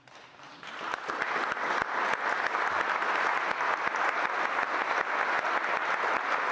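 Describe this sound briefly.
Audience applauding.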